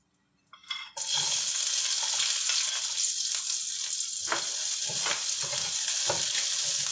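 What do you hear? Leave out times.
Sliced shallots, garlic, onion and ginger hitting hot oil in a wok.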